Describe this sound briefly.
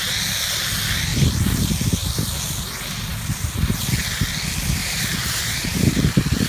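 Steady hiss of a fire hose's high-pressure water jet spraying onto a concrete pool floor, over the low steady drone of a fire engine's engine running its pump.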